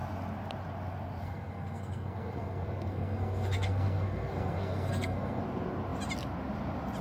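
Nigerian dwarf goat kid bleating, over a steady low hum that swells around the middle.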